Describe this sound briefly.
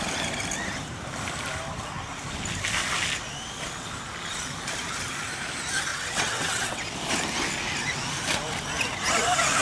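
Radio-controlled mega truck driving over a dirt track, its motor and drivetrain whining in repeated high-pitched surges.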